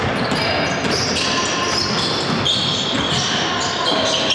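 Basketball being played: the ball bouncing on the court amid repeated knocks, with short high squeaks at shifting pitches, typical of sneakers on a hardwood court floor.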